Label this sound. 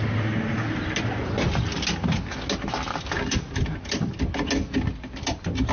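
leaf spring work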